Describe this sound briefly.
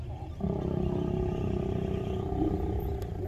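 A lion growling while mating.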